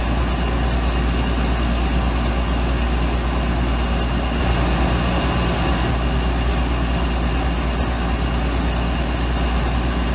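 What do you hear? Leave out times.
Delivery truck idling, a steady engine hum with a strong low drone.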